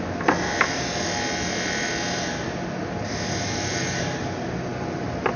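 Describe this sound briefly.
Metal lathe running, turning a metal bar into an air-hose nipple, with a hiss that swells and fades at intervals as the tool cuts.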